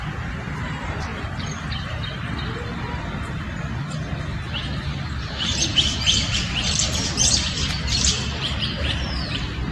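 Birds chirping: a quick run of short, high calls and falling whistles that starts about halfway through and lasts some four seconds, over a steady low background noise.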